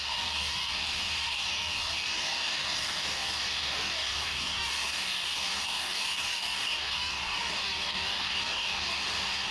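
Vertical bandsaw mill running steadily as it saws a wadang (bayur) log into slabs: an even machine drone with the hiss of the blade in the wood.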